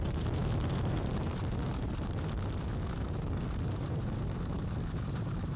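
Space Launch System rocket lifting off: a steady low rumble from its four RS-25 core-stage engines and two solid rocket boosters.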